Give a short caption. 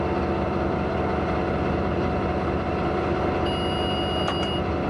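Locomotive running along the track, heard at its open cab window: a steady rumble of running gear and motor with rushing wind and a constant hum.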